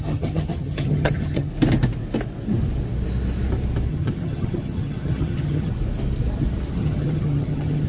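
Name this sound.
car door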